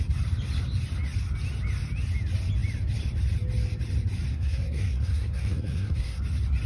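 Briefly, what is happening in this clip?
Horseweed hand-drill spindle spun back and forth between the palms, its tip grinding in a tulip poplar fireboard with a steady rubbing: burning in a new divot for a friction fire.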